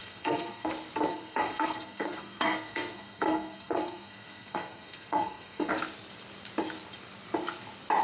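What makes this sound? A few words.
stirring pan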